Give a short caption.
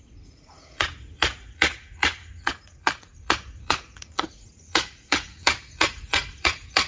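Wood being chopped with a blade.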